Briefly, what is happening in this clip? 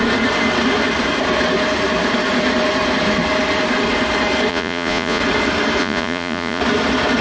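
Electric tilt-head stand mixer running steadily, whipping egg whites with cream of tartar in a stainless steel bowl for an Italian meringue.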